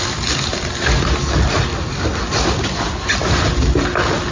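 Scattered knocks, scrapes and rustles of a person climbing over stacked pallets of cardboard boxes wrapped in plastic stretch film.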